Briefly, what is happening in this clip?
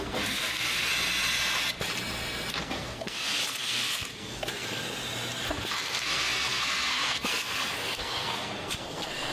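A Visumatic VPD4-58.4 multi-spindle automatic screwdriver and its screw feeders running through production cycles.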